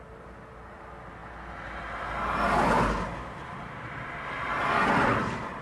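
Two vehicles passing one after the other, each a rush of road noise that swells and fades; the first peaks about halfway through and the second near the end.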